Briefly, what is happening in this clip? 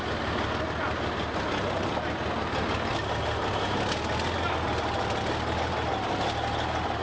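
A BMP-based armoured vehicle's 15.8-litre V6 diesel engine running steadily and loudly with a deep, even note, warming up shortly after a start.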